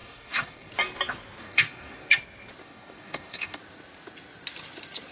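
Irregular sharp ticks and clicks, about a dozen of them, some with a brief high squeak, as a macaque mother handles her newborn baby on dry leaf litter.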